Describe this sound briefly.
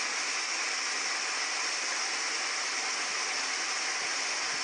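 Steady, even hiss of background noise with no other distinct sound, apart from a few faint low bumps.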